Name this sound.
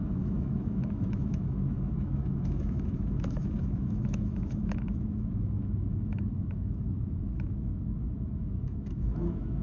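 car exhaust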